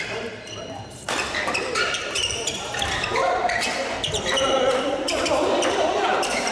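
Badminton doubles rally in a hall: rackets striking the shuttlecock in quick exchanges, shoes squeaking and feet thudding on the wooden court. Voices grow louder from about a second in.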